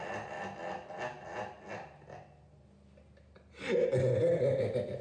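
A man laughing heartily and trailing off, then, after a short pause, laughing loudly again about four seconds in.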